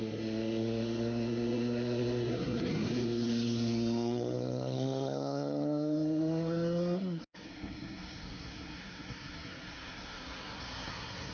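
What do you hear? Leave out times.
Motorcycle engines, one bike after another, riding through a hairpin bend and accelerating away. The engine pitch climbs as each bike pulls through the gears.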